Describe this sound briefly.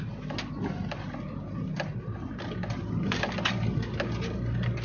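Vehicle heard from inside the cabin while driving a rough dirt track.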